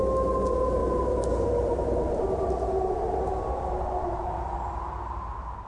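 A pack of wolves howling in long, overlapping sliding notes over a steady low drone, starting to fade near the end.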